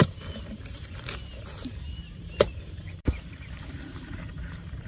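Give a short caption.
A long-handled digging tool striking and prying at dry soil in a crab burrow.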